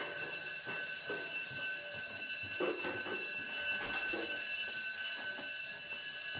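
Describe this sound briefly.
Building fire alarm bells ringing loud and unbroken for a fire alarm test. Scattered knocks from footsteps and handling sound underneath.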